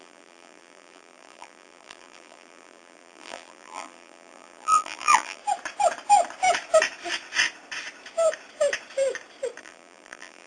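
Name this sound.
dog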